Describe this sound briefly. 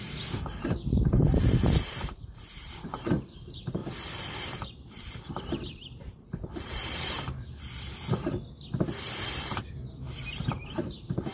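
Brake master cylinder being bled.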